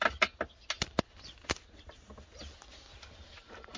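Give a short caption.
Irregular sharp clicks and knocks of a screwdriver working against the plastic panels and grille of a car's centre-console cool box as it is taken apart, over a low steady rumble.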